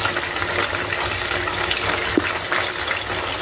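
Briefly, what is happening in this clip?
Chicken pieces frying in hot oil in a kadai: a steady sizzle with small crackles.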